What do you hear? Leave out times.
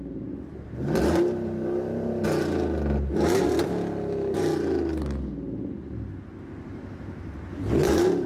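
Pickup truck's exhaust, newly fitted with 5-inch tips, heard from inside the cab as the engine pulls through several surges of acceleration, each note swelling and falling away. The exhaust has a deep, clear tone.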